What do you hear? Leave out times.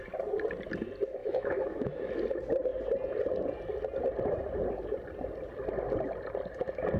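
Water gurgling and sloshing against a fishing boat's hull, irregular and churning.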